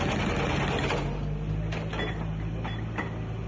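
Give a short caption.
HMB750 hydraulic breaker on a Terex excavator hammering concrete pavement in two bursts of rapid blows.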